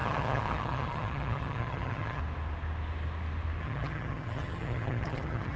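Road traffic on a wide multi-lane road: cars passing with a steady low rumble and tyre hiss.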